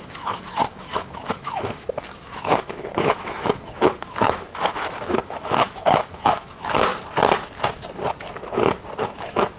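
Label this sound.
ice chewing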